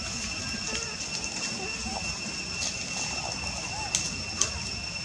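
A steady, high-pitched insect drone over light rustling in dry leaf litter, with a few faint, soft calls from young macaques. Two sharp clicks come about four seconds in.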